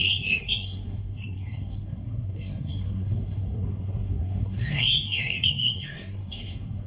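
Orange-sided thrush (anis cendana) singing two short, loud, warbling phrases of twisting whistled notes, about five seconds apart, with softer scattered notes between. A steady low hum runs underneath.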